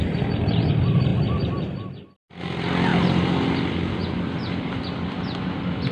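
Birds calling with short, repeated falling chirps over a steady low rumble, broken by a brief gap about two seconds in.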